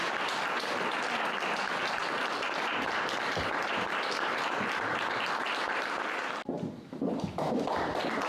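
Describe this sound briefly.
Audience applauding, a dense patter of many hands clapping.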